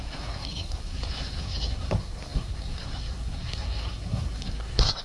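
Choppy sea water sloshing against a plastic fishing kayak's hull under a steady low rumble of wind, with a light knock a little over two seconds in and a short, louder splash about five seconds in.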